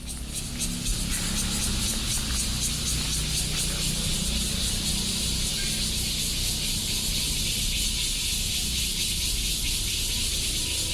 新福里, Guanshan Township - Cicadas sound
Cicadas sound, Traffic Sound, Small towns
Taitung County, Guanshan Township, 7 September 2014, 10:41